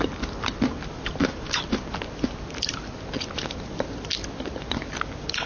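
Close-miked chewing of a spoonful of ice cream with small crunches from the chocolate-coated peanut bits in it, plus wet mouth clicks at irregular moments, loudest near the end.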